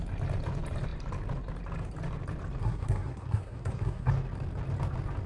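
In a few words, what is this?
pouring liquid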